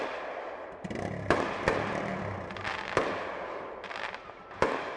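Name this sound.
fireworks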